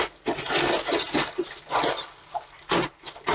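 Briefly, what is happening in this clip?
Plastic food packaging rustling and crinkling in long irregular stretches as a bag is handled and opened, with sharp crackles and clicks in between.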